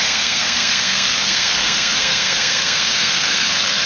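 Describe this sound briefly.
Hemp-lime projection machine's spray nozzle hissing steadily as compressed air blows the hemp and lime mix onto the ceiling. The hiss cuts in abruptly just after a moment of silence and holds even throughout.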